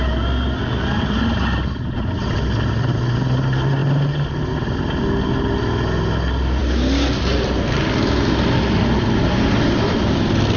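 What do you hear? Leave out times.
Dirt-track street stock race car's engine running hard under racing load, its pitch dipping and climbing again several times as the car lifts and accelerates around the track.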